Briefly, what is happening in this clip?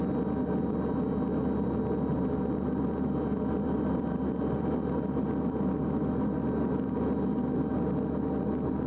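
Cabin drone of a NAMC YS-11's two Rolls-Royce Dart 10 turboprops in the climb: a loud, steady hum with several whining tones on top.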